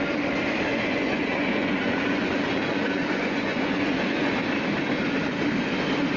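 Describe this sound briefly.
Freight train cars, mostly tank cars and boxcars, rolling past with the steady noise of steel wheels running on the rail and a low, even hum beneath it.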